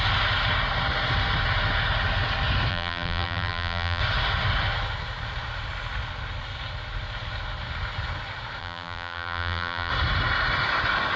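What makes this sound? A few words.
combine harvester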